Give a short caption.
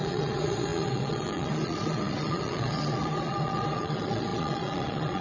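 AKM1325C1 CNC router spindle running and milling plywood along a gear-tooth outline.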